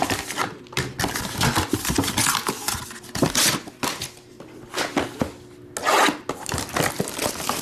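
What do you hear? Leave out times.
Plastic shrink-wrap and plastic-wrapped card packs crinkling and tearing as small cardboard trading-card boxes are opened by hand, in irregular rustles and sharp crackles.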